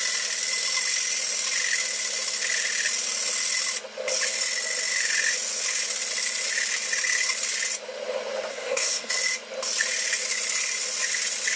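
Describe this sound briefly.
A 60-grit diamond sanding pad rasping against the cut glass rim of a wine bottle, wet-sanded under running water, knocking down the rough, sharp edge. Long scraping strokes.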